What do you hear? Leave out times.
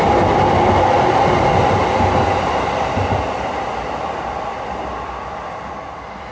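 JR Keiyo Line electric commuter train accelerating.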